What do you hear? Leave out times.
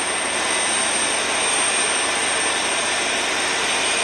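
Jet engines of an Airbus A320neo airliner running at low power as it slows after landing and taxis.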